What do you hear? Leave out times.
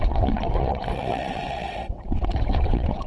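Scuba diver breathing through an EXO-26 full-face mask regulator underwater.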